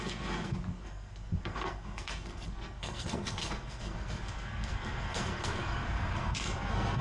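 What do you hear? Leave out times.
Ornate crayfish shell being cut and twisted apart by hand with a small knife on a plastic cutting board: irregular clicks, cracks and knocks of shell and blade, over a steady low hum.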